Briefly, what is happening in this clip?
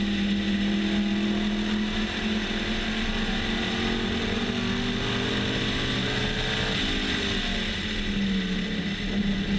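Sunbeam Tiger race car's Ford V8 engine at racing revs, heard from inside the open car. The revs drop and climb back up several times as it is driven hard around the circuit.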